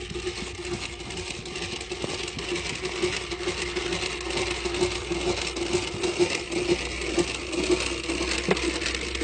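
Cast-iron hand-cranked rope-making machine running, its gears giving a steady whir with a fast, even rattle as the hooks spin to twist sisal strands into rope.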